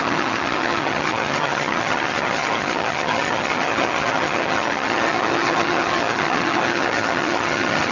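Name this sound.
machinery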